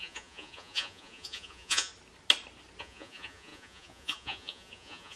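A person chewing a mouthful of food with the mouth closed, close to the microphone: irregular wet mouth clicks and smacks, a few of them sharper, about one to two seconds apart.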